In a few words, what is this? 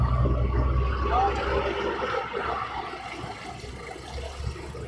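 construction vehicle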